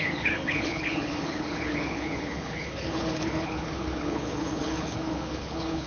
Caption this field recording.
I was sitting in the sunshine outside when I noticed the fuscia bush was humming with the sound of bees. I mounted the recorder on a large tripod and set it so the microphone was in the flowers surrounded by the bees. I don't remember exactly what time it was but it was as the sun was nearing the horizon.